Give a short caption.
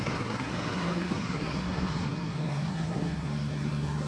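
North American SNJ-5 (Navy T-6 Texan) trainer's Pratt & Whitney R-1340 nine-cylinder radial engine and propeller running at taxi power.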